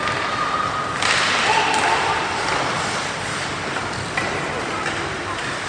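Ice hockey play heard from the stands of an indoor rink: skates scraping, and sticks and puck knocking on the ice, over a steady hall hum and faint spectators' voices. There is a louder rush of noise just over a second in and a sharp knock about four seconds in.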